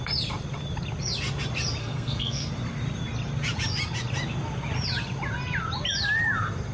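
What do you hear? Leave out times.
Small birds chirping.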